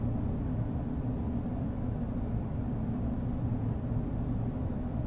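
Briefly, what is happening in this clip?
Steady low rumbling room noise with a faint hum, unchanging throughout, with no distinct events.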